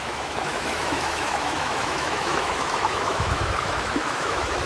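Muddy floodwater rushing through a rocky wadi channel and over limestone ledges: a steady rushing and gurgling of a river in spate, with a short low rumble about three and a half seconds in.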